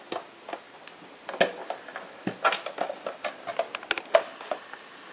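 Irregular clicks and light knocks of a plastic Telur 201 desk telephone being handled and turned over, beginning with its ringer volume slider being pushed. The knocks come thickest in the middle of the stretch and stop a little before the end.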